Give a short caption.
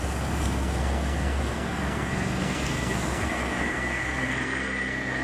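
Heavy road traffic at close range: diesel trucks and buses running and passing, with a deep engine rumble and road noise.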